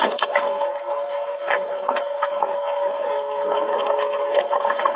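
A fountain pen nib scratching and ticking on drawing paper in short, quick strokes as small outlined shapes are drawn, with a few sharp taps in the first second and one more near the middle. A faint steady hum lies underneath.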